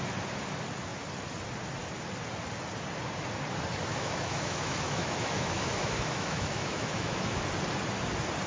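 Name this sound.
rain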